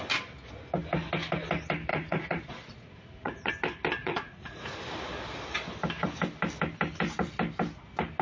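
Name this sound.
tile tapping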